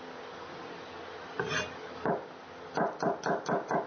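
Cleaver cutting on a wooden chopping board as garlic cloves are sliced. After a quiet start there is a brief scrape, then a single knock a little after two seconds in, and from about three seconds in a quick run of cuts, about four to five a second.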